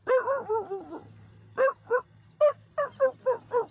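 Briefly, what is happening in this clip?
Dogs barking and yelping in a run of short, sharp calls.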